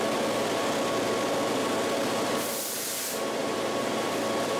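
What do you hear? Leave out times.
Diesel locomotive's engine running steadily, heard from beside its hood. Later the locomotive's air horn sounds for a road crossing: a long blast, a short one, and another long blast.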